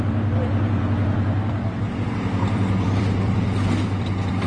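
Diesel engines of a Class 55 Deltic and Class 47 locomotive pair running at low speed as the locomotives draw slowly past. The engine note is loud and steady, and it drops slightly in pitch about two seconds in.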